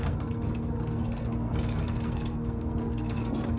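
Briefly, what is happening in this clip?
Dennis Trident double-decker bus running along the road, heard from the upper deck: a steady engine and drivetrain drone with a continuous light rattling from the bus body.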